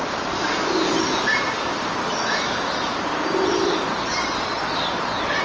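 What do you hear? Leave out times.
Small birds chirping busily.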